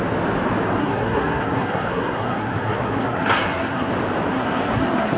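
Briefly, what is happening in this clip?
Susquehanna 142, a 2-8-2 steam locomotive, working a passenger train with a steady running rumble.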